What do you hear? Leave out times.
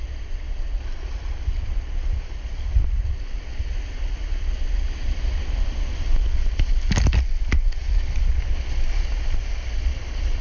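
Class 2 whitewater rapids rushing and splashing around a kayak, with wind buffeting the camera microphone in a heavy low rumble. A few sharp splashes stand out.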